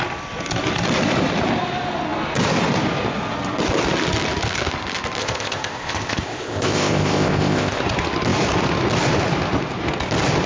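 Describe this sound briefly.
Aerial fireworks display: a near-continuous barrage of shells launching and bursting, the bangs and crackles overlapping.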